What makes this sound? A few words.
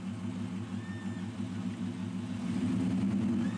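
truck engine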